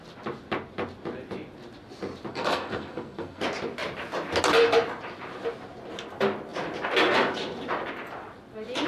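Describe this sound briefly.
Foosball table in play: a run of sharp clacks and knocks as the rod men strike the ball and the rods hit the table's bumpers.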